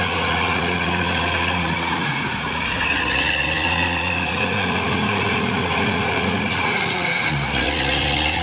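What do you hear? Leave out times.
Caterpillar D6R XL bulldozer's diesel engine running hard as the machine clears ground.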